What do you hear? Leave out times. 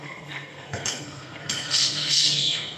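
Caged pet bird chirping and squawking in runs of quick high calls, with metal spoon and fork clinking against the bowls.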